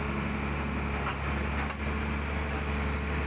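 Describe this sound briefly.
Mitsubishi excavator's diesel engine running steadily as the boom and bucket work, its note shifting with the load, with a few knocks and rattles.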